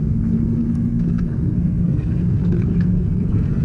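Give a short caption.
Steady low rumble and hum of a bass boat's motor running.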